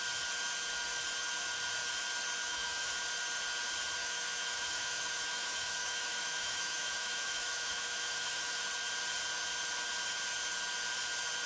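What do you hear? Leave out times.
DeWalt router spindle on a CNC machine running at high speed while a 1/8" two-flute upcut bit mills quarter-inch aluminum plate. A steady whine made of several high tones over a hiss, with no change in pace.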